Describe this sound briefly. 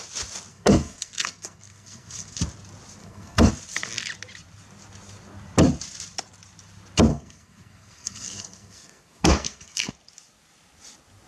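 Helko Werk Tasmanian axe chopping into a log on the ground.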